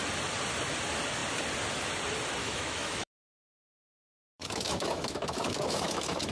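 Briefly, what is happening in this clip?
A heavy downpour of hail and rain, a steady rushing noise. After a short break, hailstones drum on a car's roof and windscreen, heard from inside the car as a dense run of sharp hits.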